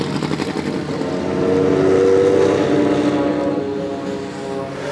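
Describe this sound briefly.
Porsche 961's 2.9-litre twin-turbo flat-six race engine accelerating hard.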